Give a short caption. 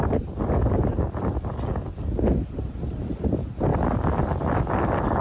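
Gusty wind buffeting the microphone as a motorboat runs close past on choppy water.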